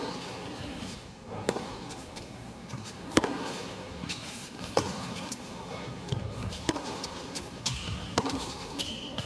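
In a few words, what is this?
tennis ball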